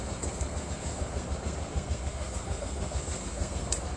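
Wind buffeting an outdoor microphone: a low, uneven rumble with a light hiss, and a faint tick about four seconds in.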